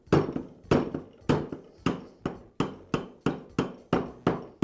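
Rubber mallet tapping the end of a router's armature shaft again and again, driving the shaft down into a new ball bearing seated on a vise anvil. The taps come in a steady run, about two to three a second.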